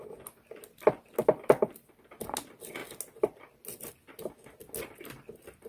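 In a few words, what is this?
lock pick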